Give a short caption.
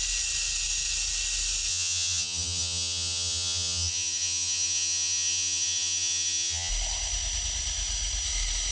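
Wire brushes scouring rust off steel. First a spinning wire wheel runs with a low rumble and hiss.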